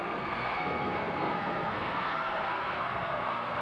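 Arena crowd cheering and shouting during a wrestling match, a steady roar with a few voices holding long yells above it.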